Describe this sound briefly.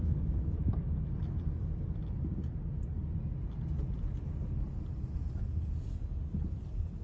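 Steady low rumble of a moving car's engine and tyres on the road.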